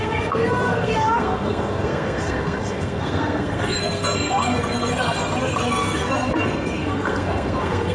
man selling bells, Istanbul
street salesman selling bells on a pedestrian street